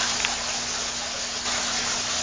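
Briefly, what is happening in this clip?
Aquarium filter running: a steady trickle and hiss of moving water with a constant low motor hum.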